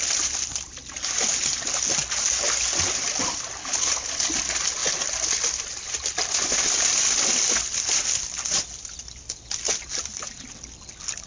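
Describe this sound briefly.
A dog splashing and wading in a garden pond.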